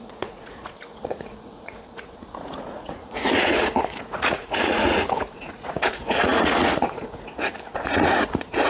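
A person slurping cup ramen noodles. There are light clicks and taps at first, then four long, loud slurps starting about three seconds in.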